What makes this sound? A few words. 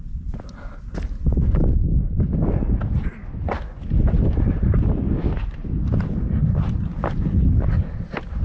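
footsteps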